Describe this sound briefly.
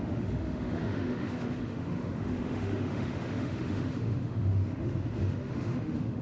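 Double-stack container freight train rolling past close by: a steady, loud rumble of wheels on rail, with scattered clicks from the wheels.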